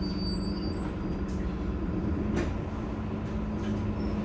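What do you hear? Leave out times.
Heuliez GX 327 city bus standing with its engine running steadily, with short hisses and clicks from time to time.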